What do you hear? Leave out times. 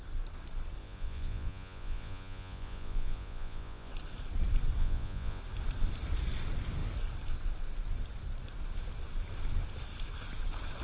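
Wind buffeting the microphone in an uneven low rumble, over the sound of the sea washing against the shore.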